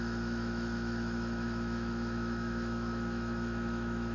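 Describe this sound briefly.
Steady electrical hum of the ice-roll machine's refrigerated cold plate.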